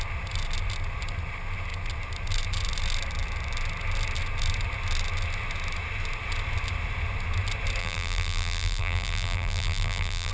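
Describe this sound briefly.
Car driving on town roads, heard through a bonnet-mounted action camera: a steady low rumble of wind on the microphone with road and tyre noise.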